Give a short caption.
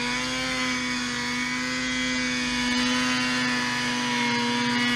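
Snowmobile engine running steadily at high revs.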